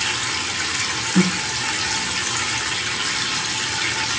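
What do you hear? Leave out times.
Water running from a tap that has been left on: a steady, even hiss.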